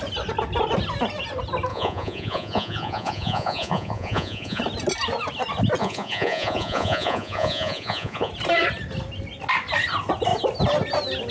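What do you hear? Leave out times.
A flock of chickens clucking continuously as they forage, many birds calling over one another.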